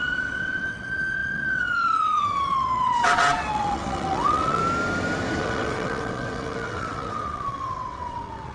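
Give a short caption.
Fire ladder truck responding with its siren on wail: a quick rise.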